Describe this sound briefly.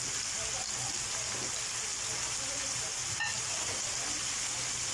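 Diced onion and bell peppers sizzling in a nonstick frying pan.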